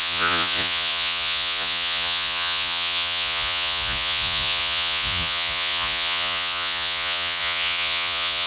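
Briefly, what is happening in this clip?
Pork shoulder steaks sizzling steadily in hot oil in a nonstick frying pan. A few sharp clicks of metal tongs against the pan come as the steaks are lifted and turned.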